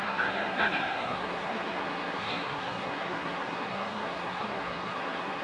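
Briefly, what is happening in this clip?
Steady outdoor background noise of a soccer pitch.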